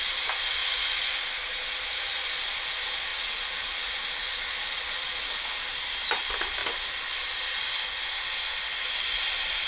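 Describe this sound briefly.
High-speed dental air-turbine handpiece with a chamfer bur, running with its water spray while cutting a crown preparation. It gives a steady high hiss, with a faint high whine that dips and rises in pitch now and then.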